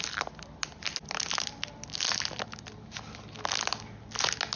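Clear plastic wrapper crinkling and crackling in irregular bursts as the foam squishy granola bar sealed inside it is squeezed and handled.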